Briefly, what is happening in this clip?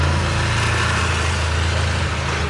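Snowmobile engine running as it drives past below and pulls away, its low steady hum slowly fading.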